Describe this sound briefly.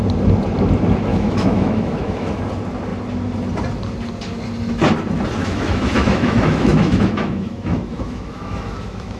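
John Deere 350G excavator's diesel engine and hydraulics working under load, heard from inside the cab.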